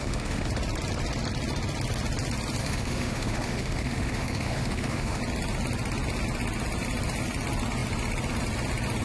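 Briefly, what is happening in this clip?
Steady drone of a small fishing boat's motor running at an even pace, under a constant hiss of wind and water.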